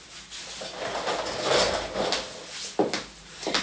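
Handling noise: fabric rustling, then a sudden knock about three seconds in and a smaller one shortly after.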